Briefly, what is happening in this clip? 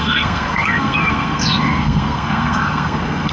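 Waterfowl calling faintly on the water: scattered short honks and chirps, one after another, over a low steady hum.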